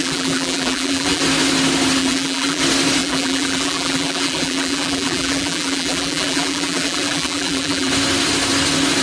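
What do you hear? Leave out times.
Small electric ice shaver running steadily while shaving ice: a constant motor hum over a broad hiss.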